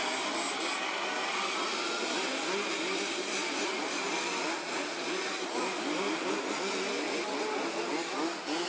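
Several 1:5-scale RC Formula 1 cars with small two-stroke petrol engines racing, their high-pitched engine notes overlapping and rising and falling as they accelerate and lift off through the corners.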